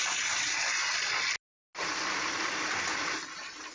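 Chicken pieces sizzling as they fry in oil in an aluminium pressure cooker, with a spoon stirring them. The sizzle cuts off abruptly for a moment about one and a half seconds in, then resumes and dies down near the end.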